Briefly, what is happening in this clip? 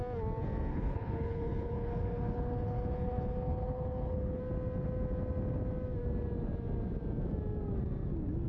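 Sport motorcycle engine running hard at track pace, heard from onboard over a heavy rush of wind.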